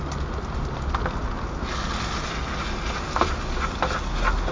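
Chili con carne with sausage sizzling in a pan on a portable gas stove, with a spatula clicking against the pan a few times in the second half.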